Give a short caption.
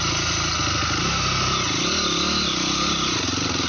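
Honda CRF250R's single-cylinder four-stroke engine running at low revs, its pitch rising and falling again and again as the throttle is opened and closed over rocky ground.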